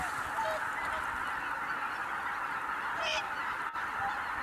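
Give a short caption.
A huge flock of greater white-fronted geese honking together in a dense, unbroken chorus, with single nearer calls standing out, as the flock lifts off the roost all at once and flies out.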